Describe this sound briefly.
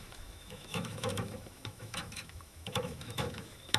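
Pliers working on frost-covered woven-wire fencing, giving a string of sharp metallic clicks and snaps over glove-and-wire handling noise.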